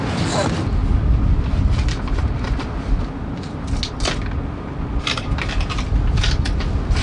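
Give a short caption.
A scattering of small, sharp clicks and taps from objects being handled at a table, over a steady low rumble of wind.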